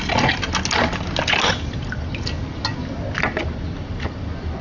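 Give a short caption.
Fresh vegetables being handled and laid onto a ceramic plate.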